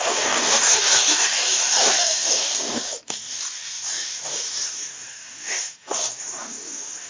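Long, airy breathing through pursed lips, close to a headset microphone. It is loudest at the start, breaks off briefly twice, and fades toward the end.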